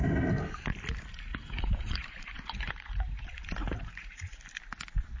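Underwater sound picked up by a diver's action camera while a speared wahoo is handled: water gurgling and sloshing, with a burst of gurgling just after the start and many scattered sharp clicks and knocks.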